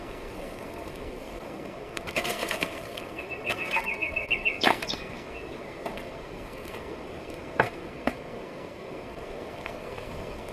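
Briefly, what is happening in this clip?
Shovel scooping and scraping earth over a fire pit, with scattered sharp strikes.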